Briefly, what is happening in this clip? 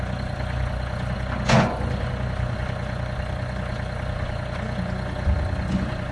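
John Deere 3025E compact tractor's three-cylinder diesel engine running steadily as the tractor is test-driven after a repair to its drive.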